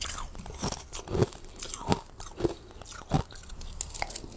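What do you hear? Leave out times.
Crushed ice being bitten and chewed in the mouth: many sharp, irregular crunches throughout.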